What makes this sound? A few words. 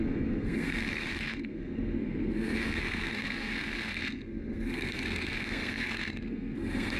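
feed truck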